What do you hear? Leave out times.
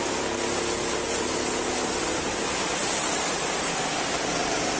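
Go-kart engine running at racing speed, its pitch rising and falling with the throttle, over a steady rush of noise.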